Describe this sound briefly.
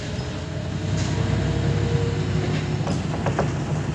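Inside a Volvo B10BLE city bus on the move: a steady low drone from the engine and road, with a faint whine from the driveline and light rattling clicks from the fittings.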